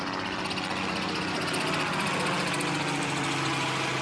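Helicopter flying overhead: a steady drone of rotor and engine whose pitch slowly drops as it passes by.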